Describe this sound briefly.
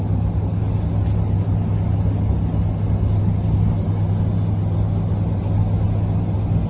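Steady low drone of a car driving along a road, heard from inside the cabin: engine hum and tyre and road noise, even throughout.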